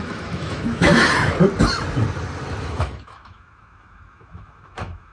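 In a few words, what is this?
model train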